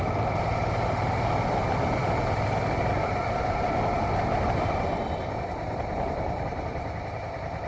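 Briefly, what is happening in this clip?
Motorcycle engine running at low speed.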